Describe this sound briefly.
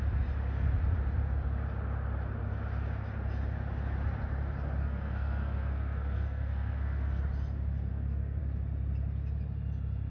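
Steady low hum of a diesel-powered lake freighter's engines carried across the water.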